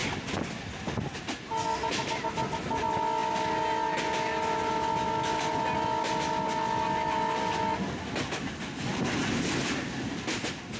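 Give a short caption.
Passenger train running, heard from an open coach door: steady rumble with wheels clacking over rail joints.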